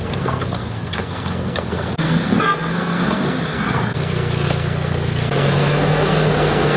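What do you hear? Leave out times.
Engines of several off-road 4x4s, a Lada Niva among them, revving and pulling through deep mud, with tyre and mud noise.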